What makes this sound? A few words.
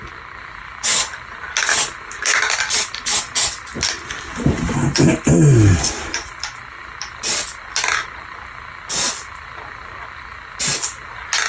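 spray can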